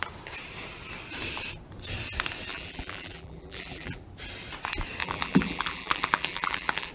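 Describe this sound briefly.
Aerosol can of primer spraying in repeated bursts of hiss with short pauses between them.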